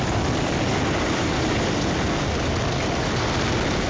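A locomotive ploughing into a Renault Espace on a level crossing, crushing the car: a loud, steady rumble with no separate bangs.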